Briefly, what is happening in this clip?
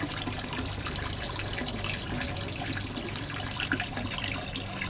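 Running pond water trickling and splashing steadily, with no pause.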